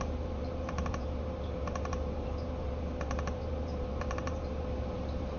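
Computer mouse double-clicking, five quick clusters of clicks every second or so, over a steady low electrical hum; a short hiss near the end.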